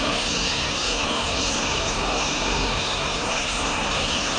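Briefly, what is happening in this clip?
Oxy-fuel cutting torch hissing steadily as its flame heats and cuts into the 3 to 4 inch steel shaft of an electric motor.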